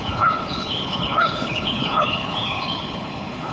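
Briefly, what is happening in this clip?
Canada geese honking: about a dozen short single honks at irregular intervals, sometimes two in quick succession.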